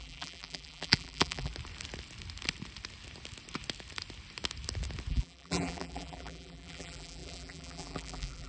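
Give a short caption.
Eggs frying in a skillet over a campfire.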